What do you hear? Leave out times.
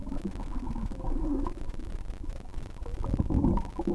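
Muffled underwater rumbling and gurgling of water moving around a camera held under the surface by a swimmer.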